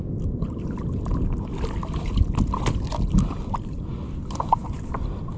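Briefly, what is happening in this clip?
Sea water sloshing and splashing around a fisherman's inner-tube float, with wind rumbling on the microphone and scattered small knocks.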